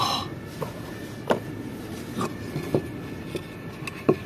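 Handling knocks: a piece of wood and a knife being picked up and set against a wooden tabletop, giving about half a dozen separate sharp knocks, the loudest one near the end.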